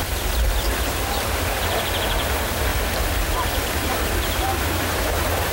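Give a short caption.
Outdoor lakeside ambience.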